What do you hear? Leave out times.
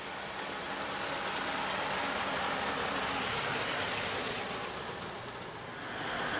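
The four-cylinder engine of a 1911 Delaunay Belleville HB4 veteran car running as the car drives.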